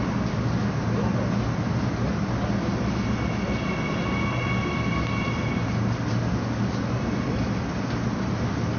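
Seoul Metro Line 9 9000-series electric train running at speed through its underground line: a steady rumble of wheels on rail, with thin high-pitched tones that come and go, once lasting a couple of seconds midway.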